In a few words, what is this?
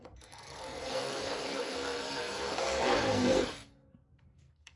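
cordless ratchet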